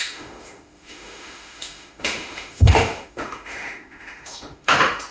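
Knocks and clicks of a glass and small plastic supplement bottles being handled and set down on a kitchen counter, the loudest a thump about two and a half seconds in and another near the end.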